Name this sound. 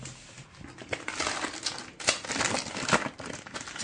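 card packet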